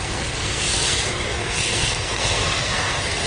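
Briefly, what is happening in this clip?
RC drift cars running on a polished tile floor: the electric motors whine in short rising-and-falling sweeps as the throttle is worked, over a steady hiss of the hard drift tyres sliding on the tiles and a low rumble.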